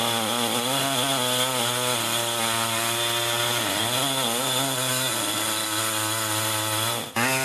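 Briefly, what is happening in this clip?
Ingersoll Rand model 429 pneumatic reciprocating air saw cutting through a steel bolt clamped in a vise: a loud, steady buzzing run with air hiss, its pitch wavering slightly.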